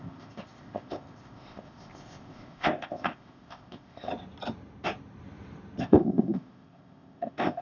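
Screwdriver scraping as it backs a screw out of a snow shovel's plastic belt housing, then a handful of short clicks and clunks as the metal belt-tensioner bracket is worked loose and lifted off, the heaviest clunk a little after the middle.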